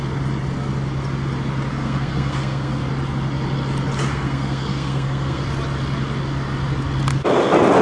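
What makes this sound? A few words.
vehicle engine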